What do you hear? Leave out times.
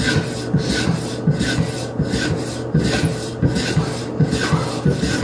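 Polymer strop loaded with 5-micron diamond being stroked along the edge of a Henckels paring knife on a guided sharpening system.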